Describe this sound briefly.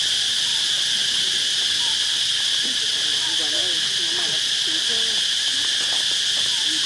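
Steady insect chorus: a continuous, even, high-pitched buzzing drone that does not change.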